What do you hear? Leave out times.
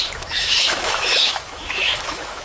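Soft, irregular lapping of small wavelets against the riverbank, with a few brief high bird chirps.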